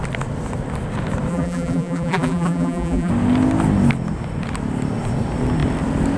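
Street traffic: motor vehicle engines running along the road, with one engine hum rising and falling in pitch and peaking about three and a half seconds in, over a steady low rumble.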